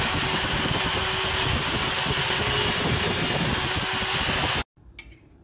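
Electric drill motor on a homemade drill press running steadily while the bit bores a hole into a wooden block. It stops abruptly about four and a half seconds in, followed by two faint clicks near the end.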